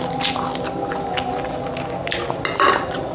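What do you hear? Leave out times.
Thin, brittle rinds of matoa fruit cracking and snapping as they are pressed and peeled open by hand, with chewing of the fruit between.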